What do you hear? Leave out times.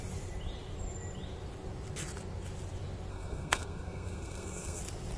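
Woodland ambience.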